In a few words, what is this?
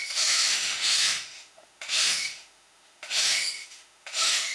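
cat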